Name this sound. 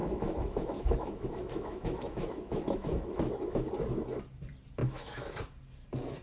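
batter stirring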